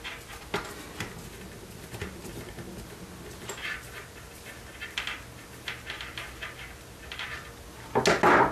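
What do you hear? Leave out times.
Small screwdriver turning a screw that fixes a shock absorber to a plastic RC car gearbox, with scattered faint clicks and plastic handling noises.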